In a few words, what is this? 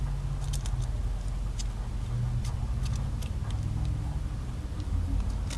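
metal washers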